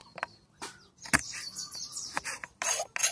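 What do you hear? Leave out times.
A knife cutting through red onions and knocking on a wooden chopping board.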